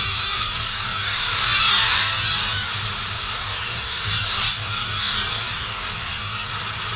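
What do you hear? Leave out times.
Wind noise from the airflow past a paraglider pilot's camera in flight, steady, with several swells where it grows louder.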